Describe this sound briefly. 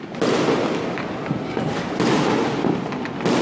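Aerial fireworks bursting.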